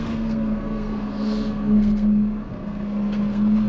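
Tractor engine running steadily while the tractor drives off, with a slight swell in level about two seconds in.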